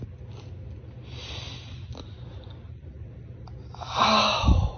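A person breathing out heavily in pain: a faint breath, then a loud sigh about four seconds in with a low thump as they shift on the bed.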